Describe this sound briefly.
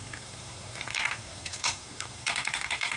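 Keys of a Yamaha CX11 MSX computer's keyboard being typed on: fast runs of keystrokes broken by pauses and single key presses.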